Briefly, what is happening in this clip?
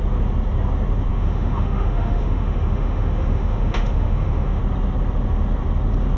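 City bus in motion, heard from inside the passenger cabin: a steady deep engine and road rumble.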